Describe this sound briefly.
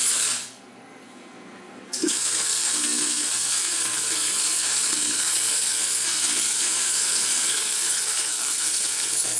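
MIG welder arc welding a butt joint on a race car frame rail: two short bursts.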